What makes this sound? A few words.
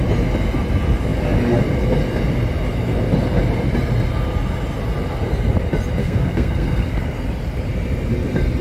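freight train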